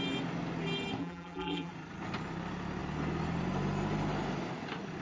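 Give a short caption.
JCB 3DX backhoe loader's diesel engine running and revving as it works.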